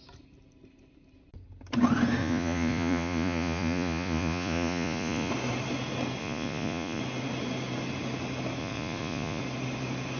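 Ninja countertop blender starting about two seconds in, its motor whining up to speed and then running steadily as it purées a liquid sauce of cooked chiles and tomato.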